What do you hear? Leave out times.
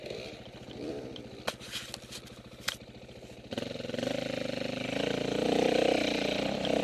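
KTM 450 single-cylinder four-stroke dirt bike engine revving up and down as it is ridden off-road, with occasional sharp knocks and clatter.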